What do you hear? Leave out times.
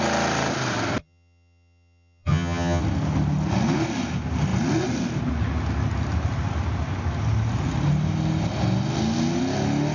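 Gasoline pickup truck engines running at full throttle while pulling a sled.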